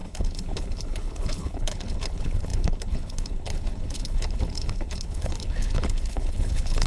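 Mountain bike riding fast over leaf-strewn dirt singletrack: a constant low rumble and buffeting, with a dense, irregular patter of clicks and rattles from the tyres on the trail and from the bike itself.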